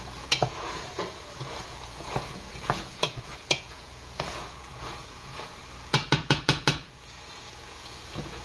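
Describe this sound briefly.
Wooden spoon stirring chopped vegetables and browned beef in a stainless steel stockpot, scraping and knocking against the pot over a steady sizzle.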